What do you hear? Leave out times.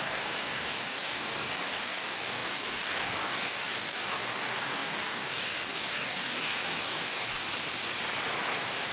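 Massed firecrackers going off in a dense, continuous crackle, so many bangs close together that they merge into one steady, loud rattling din.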